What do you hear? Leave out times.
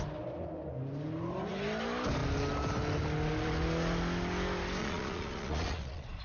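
A high-performance car engine revving hard while its tyres spin and squeal.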